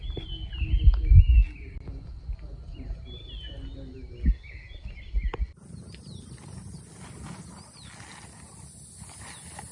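Birds calling and warbling, with a low wind rumble on the microphone that is loudest about half a second in. After a cut about five and a half seconds in, a steady high hiss with short falling bird chirps and scattered clicks.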